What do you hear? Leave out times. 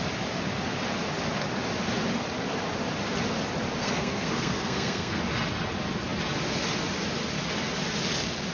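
Ocean surf washing and breaking on a rock wall.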